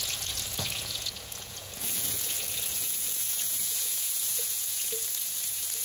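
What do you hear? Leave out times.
Diced vegetables sizzling in hot oil in a cast-iron kazan as they are stirred with a metal spoon.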